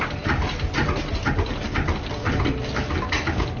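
Irregular clinks and knocks of hard objects being handled on a building site, a few sharp strikes a second over a light background hiss.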